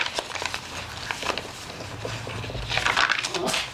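Paper pages of a handmade junk journal being lifted and turned by hand: light rustling and crinkling of the paper with small clicks, and a louder rustle about three seconds in.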